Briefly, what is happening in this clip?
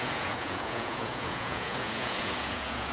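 Road traffic: a line of cars and SUVs driving past, a steady run of engine and tyre noise.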